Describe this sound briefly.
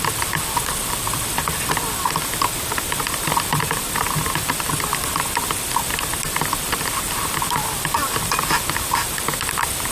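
Tennis practice on a clay court: irregular sharp pops of a tennis ball struck by a racquet and bouncing, with lighter ticks and taps in between, over a steady hiss.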